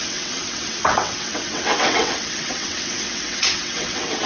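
Chopped fresh tomatoes going into a hot pan of shallots and garlic and being stirred with a spatula: scraping and stirring over a faint steady sizzle, the cold tomatoes having cooled the pan. A sharp knock about a second in and a sharp click near the end.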